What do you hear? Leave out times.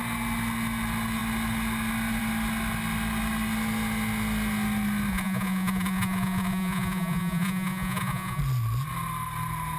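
Yamaha sport motorcycle engine under way on a race track, heard from on board.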